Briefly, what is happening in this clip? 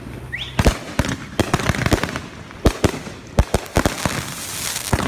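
Aerial consumer fireworks going off in quick succession.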